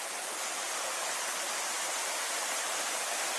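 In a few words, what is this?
waterfall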